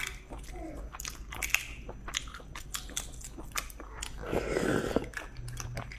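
Shells of boiled eggs being cracked and peeled off by hand: a run of sharp crackles and clicks. Close-up sounds of biting and chewing come about four and a half seconds in.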